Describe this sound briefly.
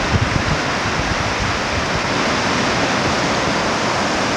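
Adriatic Sea surf breaking on the beach and along a low breakwater, a steady rushing wash, with wind rumbling on the microphone.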